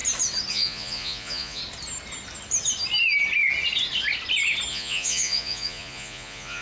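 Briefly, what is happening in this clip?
Birdsong.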